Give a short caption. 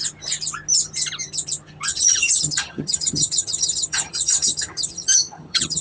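Caged parakeets chirping: many short, high calls in quick succession, often overlapping.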